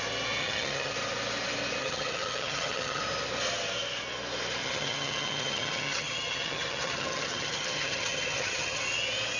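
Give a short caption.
TYM tractor's diesel engine running steadily.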